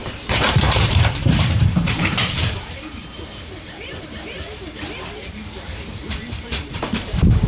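A dog's paws scrabbling and thumping on the floor as it dashes after a thrown tennis ball: a burst of irregular knocks and scuffles lasting about two seconds, then faint sounds, and a single low thump near the end.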